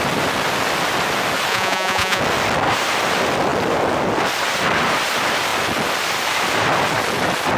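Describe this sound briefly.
Freefall wind rushing over a helmet-mounted GoPro 360 camera's microphone.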